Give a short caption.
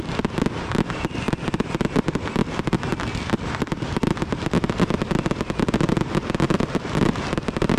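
Fireworks display fired close by: a rapid, continuous string of launches, pops and bangs from ground-fired comets and aerial shells.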